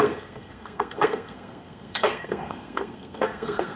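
Light metallic clicks and taps, about half a dozen at irregular intervals, as a stainless motorcycle exhaust end can and link pipe are handled and knocked into position on the bike.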